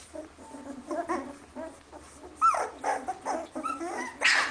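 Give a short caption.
A litter of two-week-old hovawart puppies whining and squeaking almost without pause, many small voices overlapping, with a few sharper, louder yelps.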